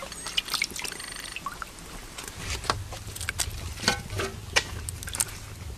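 Water pouring and dripping into a wok holding raw pork belly slabs, with scattered small splashes and light clicks.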